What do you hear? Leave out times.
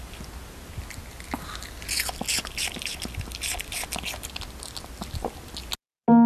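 A Maltese dog chewing apple.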